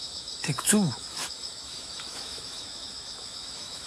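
Steady, high-pitched chorus of insects, droning without a break.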